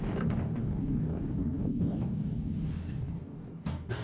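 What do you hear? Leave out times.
Steel roller coaster train running at speed along its track: a steady wheel rumble with wind rushing over the front-seat microphone.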